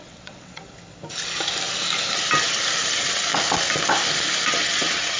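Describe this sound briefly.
Food frying in oil in a saucepan, with a spoon scraping and tapping against the pan.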